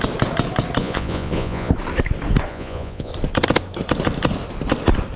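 Paintball markers firing a rapid, irregular string of sharp pops, several a second, with a few louder shots about three and a half and four and a half seconds in.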